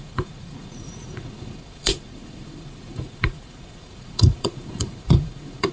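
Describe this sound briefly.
Lock picking tools clicking and tapping irregularly inside a Robur 2391 safe deposit box lock as it is being picked.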